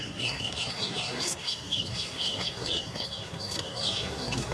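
Small birds chirping busily, many short quick notes repeating throughout, over close-up sounds of a person biting and chewing food.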